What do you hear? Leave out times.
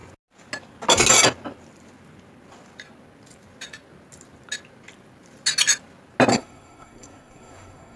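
Metal potato masher clinking and knocking against a plate while boiled potatoes are mashed.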